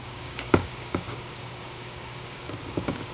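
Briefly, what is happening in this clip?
Scattered small clicks and taps of a precision screwdriver and 3D-printed plastic chassis parts being handled and fitted, a few in quick clusters, over a low steady hum.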